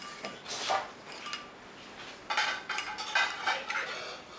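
A metal spoon clinking and scraping against a ceramic bowl while stirring dry yeast and then the yeast mixed with water. There are a few separate clinks early on and a quick flurry of clinks from about two and a half to four seconds in.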